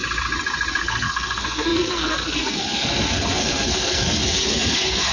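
Vehicle engines idling under a steady outdoor hiss, with faint voices in the background.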